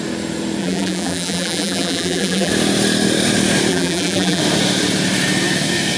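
A passing engine: a steady drone that swells to a peak about halfway through and then fades away.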